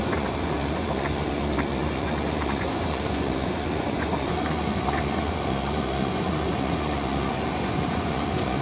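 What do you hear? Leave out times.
Water bubbling in a pot at the boil.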